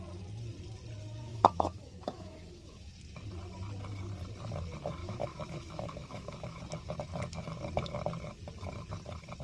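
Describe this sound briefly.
Wooden pestle grinding and stirring a wet green herb-and-yogurt paste in a stone mortar: a fast, continuous run of wet scraping strokes.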